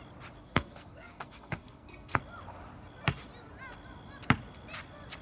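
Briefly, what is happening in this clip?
Basketball being dribbled on asphalt.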